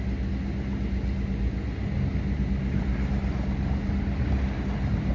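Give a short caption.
Outboard motor on a small aluminum jon boat running steadily at low speed.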